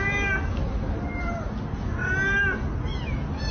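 Cat meowing repeatedly: a string of short meows that rise and fall in pitch, the loudest about two seconds in.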